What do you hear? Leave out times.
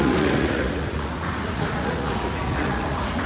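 Table tennis ball clicking off paddles and the table during play, over background voices.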